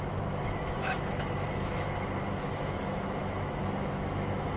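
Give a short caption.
Steady low mechanical hum over a background hiss.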